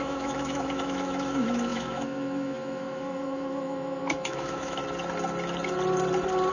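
Water pumped by a peristaltic pump trickling through tubing into a glass jar, with a few sharp clicks. Steady tones run underneath.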